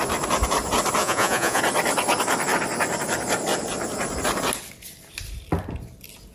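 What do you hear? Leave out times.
Handheld butane torch flame hissing steadily as it is swept over a wet epoxy resin pour to heat the surface.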